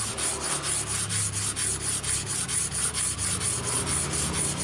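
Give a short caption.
A hard steel dowel-machine cutter blade being honed by hand on a wet whetstone.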